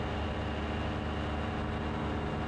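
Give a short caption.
Paramotor engine running steadily at cruise power close to the camera.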